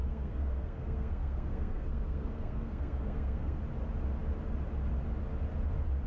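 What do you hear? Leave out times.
Yurikamome rubber-tyred automated guideway train running steadily at speed, heard inside the car: a constant low rumble from the tyres on the concrete guideway.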